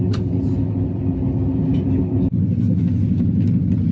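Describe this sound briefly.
Steady low rumble and hum of a moving passenger train heard from inside the cabin, with scattered faint clicks.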